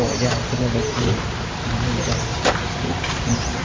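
Voices talking in the background, with a bird giving a short high chirp every second or two over a low, uneven hum.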